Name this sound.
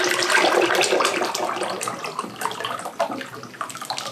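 pouring purée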